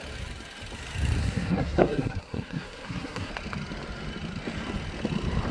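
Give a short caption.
Mountain bike riding fast over dirt singletrack, heard from a camera on the rider: a steady rumble of tyres on dirt and the rattle of the bike.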